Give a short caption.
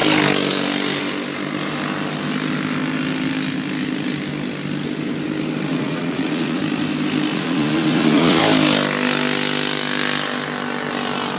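Racing go-karts' small engines running flat out as the field laps the track, a steady engine drone throughout. Karts pass close by several times, each pass swelling louder and dropping in pitch as it goes by.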